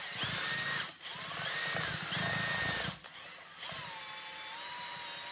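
Cordless drill spinning a hand-mixer beater down inside a jar of peanut butter to stir the separated oil back in. It runs in two loud bursts that whine up to speed with brief stops between, then settles into a quieter, steadier run at lower speed for the last two seconds.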